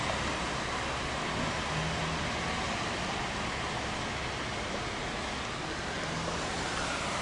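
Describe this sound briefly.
Traffic on a flooded road: a steady rush of wet tyres and engines from cars and lorries driving through standing water. Now and then a heavy vehicle's low engine hum stands out.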